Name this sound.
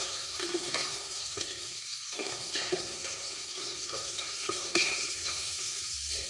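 frying food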